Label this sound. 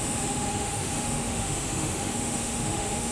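machinery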